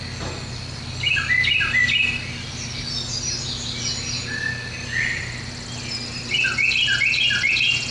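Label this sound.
bird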